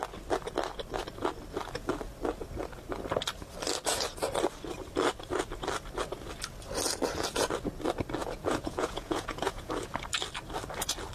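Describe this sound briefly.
Close-miked eating.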